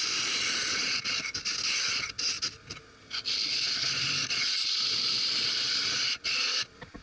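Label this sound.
wood lathe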